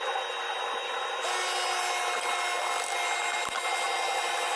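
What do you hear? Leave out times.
Wood chisel scraping and paring in a notch cut across a wooden board, with a few sharp knocks of a wooden mallet driving the chisel, over a steady hum.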